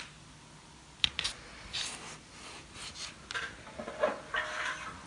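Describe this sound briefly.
Light scratches and taps of chalk drawing lines on a wall.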